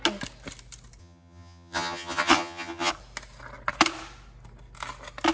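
A plastic ice cube tray is twisted and knocked, and the cubes crack loose and clatter into a bowl. The clicks and cracks come in several bunches: just after the start, two to three seconds in, around four seconds and near the end.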